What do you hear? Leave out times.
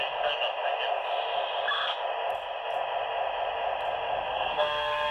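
MTH O-scale F-unit diesel model locomotive's onboard sound system playing diesel engine running sounds through its small speaker, thin and with almost no low rumble. Two horn blasts come over it.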